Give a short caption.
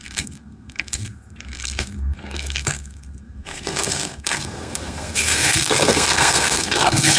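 Hands working slime. First come a few sparse, sharp crinkles and clicks as foil-wrapped balls are squeezed.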